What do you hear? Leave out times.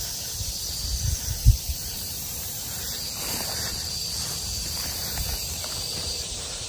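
Insects trilling steadily in the background, a high thin buzz.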